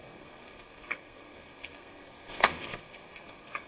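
Microsoft Excel's Modern feedback sound for inserting cells: one short, soft cue about two and a half seconds in, confirming the insert. A faint click comes about a second in.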